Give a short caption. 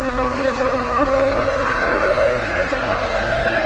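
Kawasaki ZX25R's 250 cc inline-four running through an aftermarket exhaust while riding at a steady cruise. The engine note eases down, climbs.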